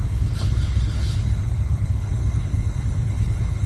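A steady low background rumble, with no distinct clicks or knocks above it.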